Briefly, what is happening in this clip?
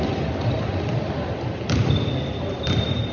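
Basketball dribbled on a hardwood gym floor.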